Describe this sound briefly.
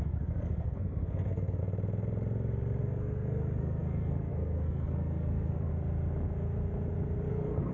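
Ducati Multistrada 1260's V-twin engine running under way on the road.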